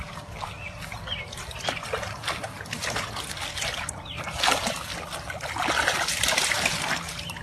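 Water splashing and trickling among scattered clicks and rustles, loudest for a couple of seconds past the middle, over a steady low rumble.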